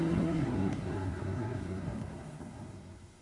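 The final strummed acoustic guitar chord rings out and slowly fades away, dying out just before the end.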